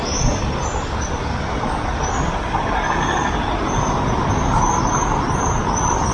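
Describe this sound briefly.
Street ambience: a steady hum of traffic.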